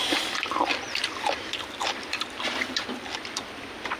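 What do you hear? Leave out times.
A person chewing and crunching food.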